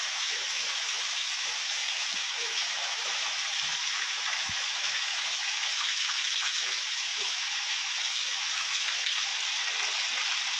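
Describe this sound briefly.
Heavy rain pouring down as a steady, dense hiss.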